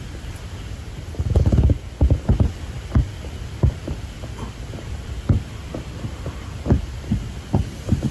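A series of soft, irregular low thuds, about a dozen over several seconds, starting about one and a half seconds in, over a low background rumble.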